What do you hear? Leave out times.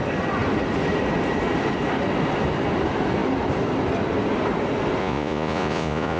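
Stadler KISS double-deck electric multiple unit rolling past along the platform, with the steady running noise of its motors and wheels.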